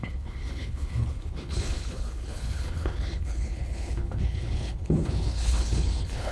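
A person breathing audibly, a few slow, faint breaths over a low steady hum.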